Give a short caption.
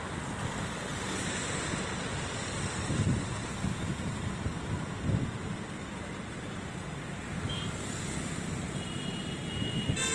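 Road traffic passing close by: motorcycles and scooters.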